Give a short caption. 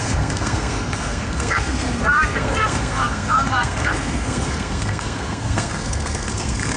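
Outdoor street ambience while walking on a stone promenade.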